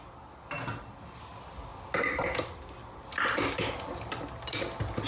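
Kitchen dishes and utensils clattering: a string of sharp clinks and knocks, the loudest a little past halfway through.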